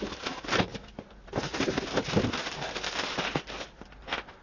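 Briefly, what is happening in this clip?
Clear plastic wrapping and bagged parts crinkling and rustling as bandsaw components are handled during unpacking, with many small clicks and knocks.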